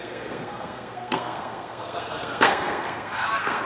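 Tennis ball struck by rackets in a rally, two sharp pops just over a second apart, the second the louder, with a short echo in the large indoor hall. A brief voice calls out near the end.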